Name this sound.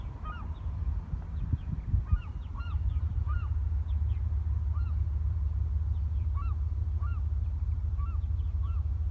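goose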